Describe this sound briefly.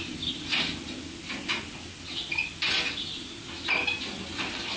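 Pair of lories clambering on a wire-mesh cage door: scattered clicks and scratches of claws and beaks on the wire, with a few short, high chirps.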